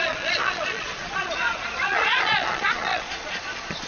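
Several people shouting and calling to each other at once across an open football pitch, the calls short and overlapping and too far off to make out, busiest about halfway through.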